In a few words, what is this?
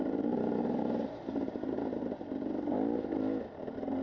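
motorcycle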